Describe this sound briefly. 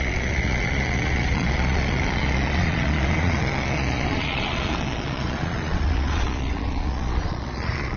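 Diesel tractor engines of a Mahindra 265 DI and an Escort 335 running steadily at idle.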